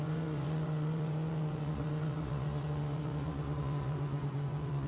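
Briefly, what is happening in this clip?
Snowmobile engine running steadily at speed, heard from on the sled.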